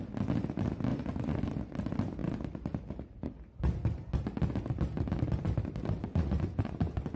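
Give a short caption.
Rapid-fire fireworks barrage.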